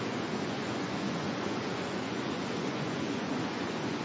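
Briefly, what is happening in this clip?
Waterfall.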